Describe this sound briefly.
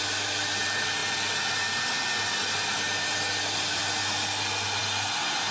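CNC router spindle running at speed while a small engraving bit cuts a workpiece turned on the rotary axis.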